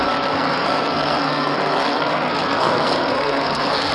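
Loud, steady roar of a commercial kitchen's gas burner and extraction, with light scrapes of a metal spatula against an iron kadai as thick gravy is stirred.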